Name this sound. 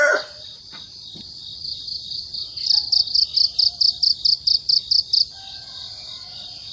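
rooster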